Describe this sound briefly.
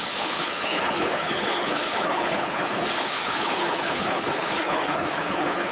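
Heller CNC crankshaft pin milling machine at work.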